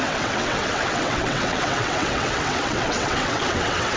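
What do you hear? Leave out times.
Steady rush of a small rocky stream flowing below a footbridge.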